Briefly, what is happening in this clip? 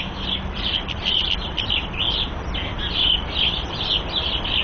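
Small garden birds chirping and twittering, many quick overlapping calls that keep on without a break.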